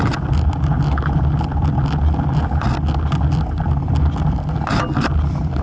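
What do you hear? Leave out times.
Steady low rumble of a road bicycle riding on asphalt, picked up by a camera mounted on the bike: tyre and frame vibration with wind on the microphone, broken by a few short knocks from bumps in the road.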